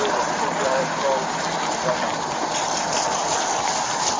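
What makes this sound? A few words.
barricade tape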